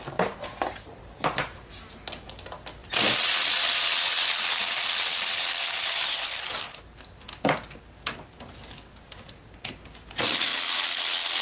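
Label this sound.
electric ratchet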